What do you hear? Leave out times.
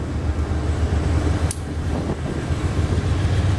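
GE ES43BBi diesel-electric locomotives of a freight train running past, a steady deep engine rumble that grows louder as the units come alongside.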